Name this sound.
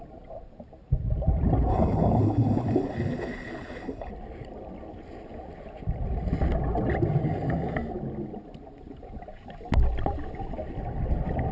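scuba bubbles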